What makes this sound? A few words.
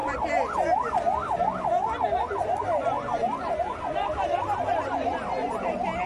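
siren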